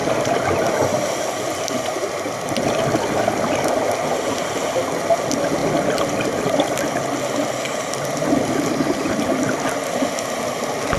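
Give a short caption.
Steady gurgling, bubbling water noise picked up underwater through a dive camera's housing during a scuba dive.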